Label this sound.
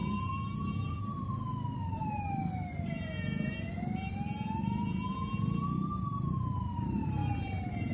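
siren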